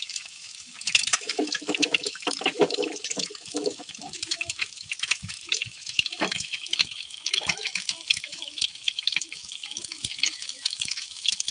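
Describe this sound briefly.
Quail eggs frying in coconut oil in a small nonstick pan, sizzling with a steady dense crackle.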